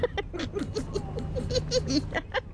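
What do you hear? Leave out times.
A person laughing softly in a quick run of breathy bursts, over a steady low hum.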